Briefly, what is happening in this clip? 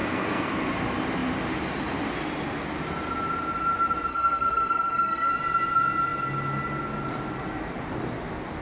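Alstom NS-16 rubber-tyred metro train running and slowing, with its whine falling in pitch as it decelerates.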